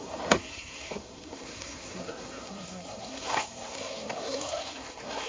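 Whine of a 1/10 scale RC rock crawler's brushed electric motor and transmission, the pitch rising and falling with the throttle as it climbs rock, with two sharp knocks, about half a second in and again at three and a half seconds.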